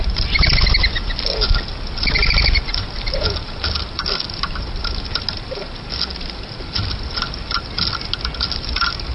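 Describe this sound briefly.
Birds pecking seed on a wooden platform feeder: a running patter of small clicks, with a handful of short bird calls scattered through.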